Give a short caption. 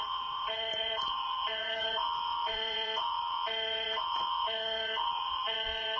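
Canadian Alert Ready attention signal played through a TV's speaker for an Alberta Emergency Alert province-wide test.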